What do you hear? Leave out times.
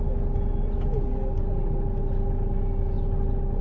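A vehicle's engine idling steadily while stopped.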